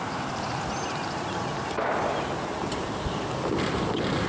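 Trackside outdoor background hum, broken about two seconds in by a single sharp knock, then scattered irregular clicks and pops that grow more frequent toward the end, with a few faint high chirps.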